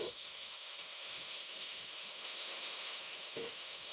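Ginamos (salted anchovy paste) sautéing in hot oil in a wok with onion, tomato, ginger and garlic, giving a steady hissing sizzle. There is a soft knock near the start and another near the end.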